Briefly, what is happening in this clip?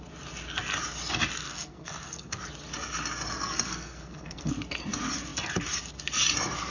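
Wet granulated sugar, water and corn syrup being stirred in a saucepan, the undissolved sugar grating and scraping against the pan in irregular strokes. The mixture is still unheated and gritty, not yet dissolved into syrup.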